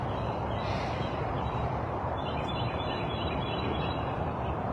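Outdoor background: a steady rush of noise with birds calling faintly, a cluster of short chirps about halfway through.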